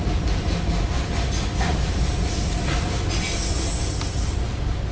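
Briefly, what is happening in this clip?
Freight train of autorack cars rolling past at close range: a steady rumble of steel wheels on rail.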